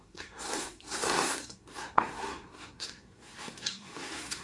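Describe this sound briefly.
Close-miked eating of spicy noodles.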